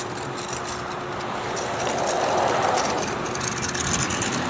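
Kick scooter's small wheels rolling on asphalt: a rolling rumble with light rattling that swells as it passes, loudest about halfway through, then eases off.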